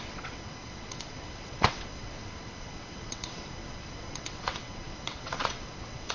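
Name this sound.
computer keyboard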